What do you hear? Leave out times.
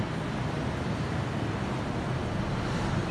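Aftermarket electric tailgate lift on a Toyota Prius Plus in operation: a click and a short high beep as it starts.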